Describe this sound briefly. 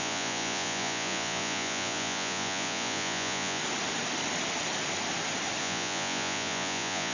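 River water pouring over a stone weir and churning into white water below: a steady, unbroken rush.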